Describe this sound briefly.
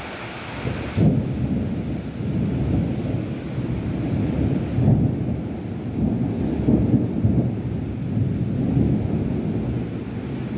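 Heavy rain pouring steadily.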